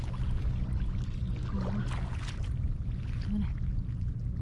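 Wind rumbling on the microphone, with water splashing and squelching in shallow floodwater and mud as boots wade and a hand reaches in for eggs, the splashing strongest about two seconds in.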